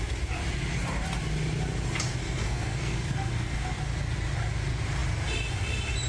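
Two-stroke chainsaw engine running steadily as a branch is cut up in the tree.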